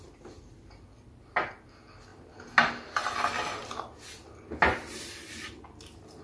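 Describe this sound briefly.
A plate and a drinking glass knocking and clinking on a glass tabletop: a handful of short sharp taps.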